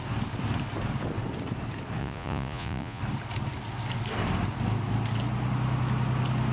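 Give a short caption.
Passenger launch's inboard engine running as the boat comes alongside a quay, with a jet of water splashing from an outlet in the hull side and wind on the microphone.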